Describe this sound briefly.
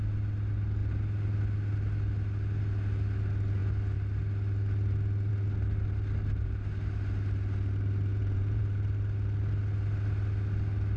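Steady drone of vehicle engine and road noise at an even cruising speed on a highway, with a strong low hum and no change in pace.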